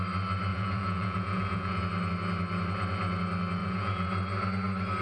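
Multirotor drone's electric motors and propellers humming steadily, heard from the drone's own camera.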